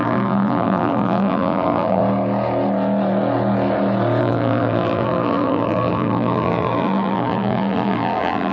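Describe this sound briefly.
32 Active Thunder powerboat's engines running steadily at speed, a deep, even drone.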